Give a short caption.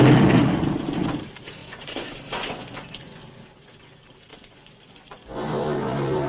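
A rhythmic industrial soundtrack.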